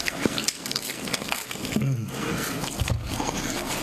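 Close-up chewing and mouth sounds of a person eating a chicken sandwich: wet smacking clicks that come thick and fast throughout, with a brief hum of the voice about one and a half seconds in.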